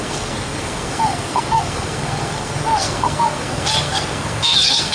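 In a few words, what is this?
kingfisher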